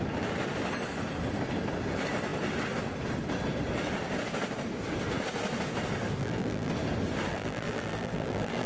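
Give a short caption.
CSX freight train's cars rolling past, steel wheels clacking over the rail joints in a steady, regular rhythm under a continuous loud rumble.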